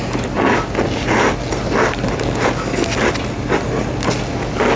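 A person chewing a mouthful of cake rusk close to the microphone: a soft crunch with each chew, in a regular run of a little under two chews a second.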